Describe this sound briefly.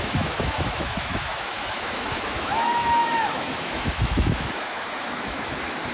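Tall waterfall pouring into its plunge pool: a steady rushing hiss of falling water.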